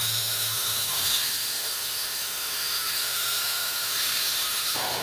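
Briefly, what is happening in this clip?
Angle grinder with an abrasive cut-off disc cutting through the sheet-steel casing of an ATM, the motor whining steadily under load with a harsh grinding hiss.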